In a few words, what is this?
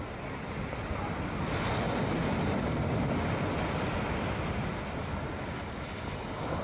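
ocean waves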